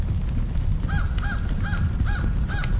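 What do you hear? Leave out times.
Crows cawing.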